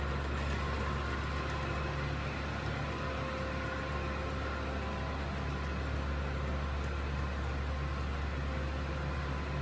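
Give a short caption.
Steady drone of running machine-shop machinery, with a constant low hum and a few steady tones underneath.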